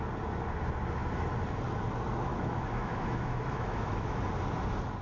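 Engine and road noise inside a moving car's cabin as it picks up speed. The sound is a loud, steady low rumble that fades out at the end.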